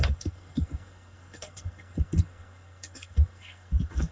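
Computer keyboard being typed on: a faint, irregular series of light key clicks, some in quick little clusters.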